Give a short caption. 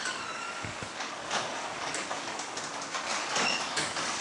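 Sectional garage door running down on an electric opener: a steady rattling run of rollers in the steel tracks.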